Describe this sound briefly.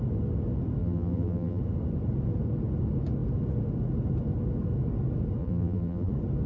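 Steady cabin noise inside a Boeing 737 descending on approach to land: a low rumble of jet engines and rushing air heard over the wing, with a faint steady hum running through it.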